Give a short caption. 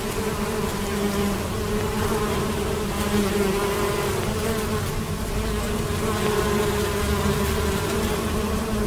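Many honeybees flying and foraging together, buzzing in one continuous, steady hum of overlapping wingbeats.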